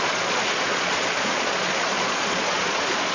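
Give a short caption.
Steady rushing of stream water running over rocks.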